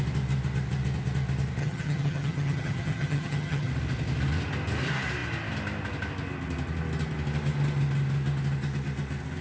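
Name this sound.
snowmobile engine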